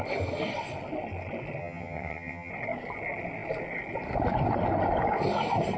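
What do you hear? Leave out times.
Underwater breathing sounds of a scuba diver.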